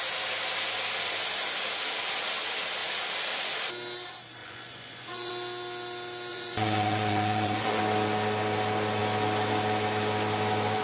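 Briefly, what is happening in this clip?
Seco Minimaster Plus carbide end mill side- and trochoidal-milling a steel block in a machining spindle: a steady, whining cutting tone over hiss. Its pitch and level change abruptly a few times.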